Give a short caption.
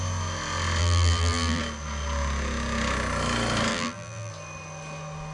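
Electric motor of a homemade flat-lap polishing machine, a former circular-saw motor fed by a variable frequency drive, running with a hum that falls in pitch as the drive's speed is turned down from maximum.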